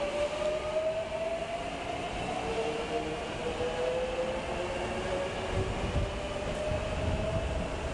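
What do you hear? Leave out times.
Hankyu 8300 series electric train accelerating away from the platform in a subway station, its VVVF inverter and traction motors giving a whine of several rising tones that drop back and climb again as it gathers speed.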